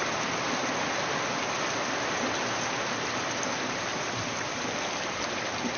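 Heavy rain falling onto shallow floodwater, a steady dense hiss with a few faint drip ticks.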